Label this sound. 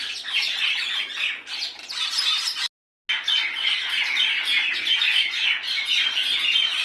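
birds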